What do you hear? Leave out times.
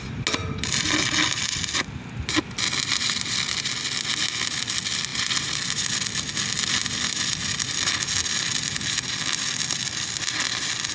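Stick (SMAW) arc welding on a pipe joint: the electrode arc crackles and hisses steadily.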